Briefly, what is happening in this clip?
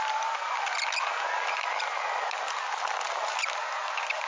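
Scattered light clicks and knocks of wooden boards and foam pads being handled and stacked on a plank bench.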